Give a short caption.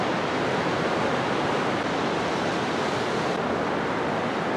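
Ocean surf: a steady wash of breaking waves with no separate crashes standing out. Its hiss changes abruptly a few times.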